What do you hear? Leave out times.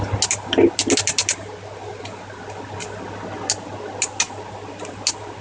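Sharp small clicks and snaps from the brass contacts and red plastic housing of a Siemens washing-machine pressure switch being pried apart with needle-nose pliers.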